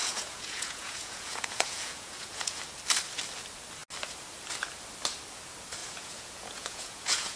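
Footsteps crunching and rustling through dry leaf litter and twigs, in short irregular crackles.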